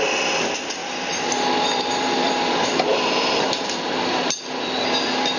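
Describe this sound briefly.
A sprocket tooth-cutting machine running, its cutter working a steel sprocket blank. The sound is a steady, dense metallic clatter over a constant machine hum, dipping briefly a few times.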